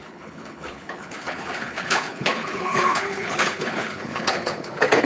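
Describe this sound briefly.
Plastic baby walker's wheels rolling across a hardwood floor, growing steadily louder as it comes closer, with scattered clicks and knocks.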